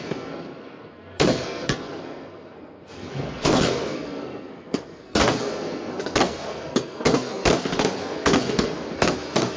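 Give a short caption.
Aerial fireworks going off in quick succession: sharp bangs and crackling bursts one after another.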